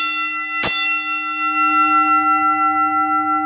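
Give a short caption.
Old school fire alarm bell struck in a coded pattern.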